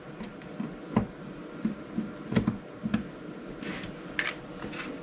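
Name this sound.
screwdriver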